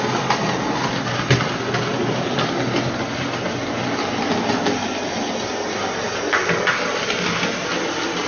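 Hornby J83 0-6-0T OO gauge model locomotive running along the track after repair: a steady motor hum with wheels on the rails, broken by a few sharp clicks.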